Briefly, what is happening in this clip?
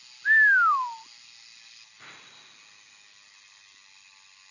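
Mountain bike rear freehub ticking fast and steadily as the lifted rear wheel spins freely: no rubbing and no resistance from brakes or hub bearings.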